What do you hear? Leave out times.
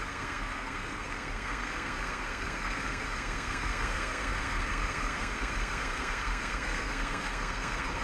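Honda CBF500 motorcycle on the move, heard through a helmet-mounted camera.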